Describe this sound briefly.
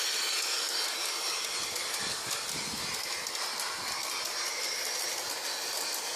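Bachmann Big Hauler large-scale 4-6-0 model locomotive running along garden track with its train: a steady whirring hiss of motor, gears and wheels, with scattered clicks over the rail joints, growing a little fainter as it pulls away.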